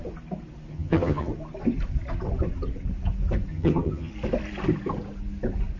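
Water knocking and splashing against the hull of a small inflatable PVC boat in short, irregular strokes, the sharpest about a second in, over a steady low hum.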